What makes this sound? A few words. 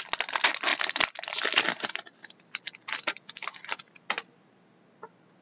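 card pack wrapper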